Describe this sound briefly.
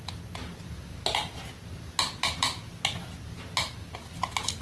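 Palette knife tapping and scraping in the wells of a plastic paint palette while mixing acrylic paint: irregular light clicks.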